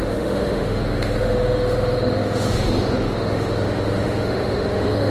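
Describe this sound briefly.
Steady low mechanical hum with a few held tones and a few faint clicks.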